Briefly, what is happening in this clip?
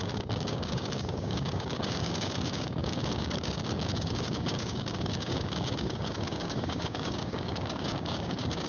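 Freight train of tank cars rolling past, a steady rumble and rattle of steel wheels on rail, with wind buffeting the microphone.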